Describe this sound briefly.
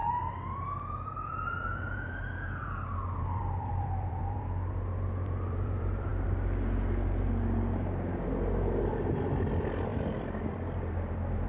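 A siren wailing.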